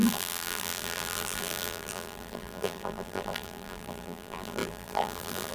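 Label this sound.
handling noise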